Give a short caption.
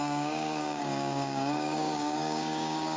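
Chainsaw engine running steadily at high speed while cutting in a tree, its pitch dipping briefly a few times.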